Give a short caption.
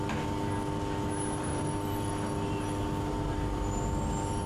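A steady mechanical hum: a low rumble with several held tones that stays even throughout.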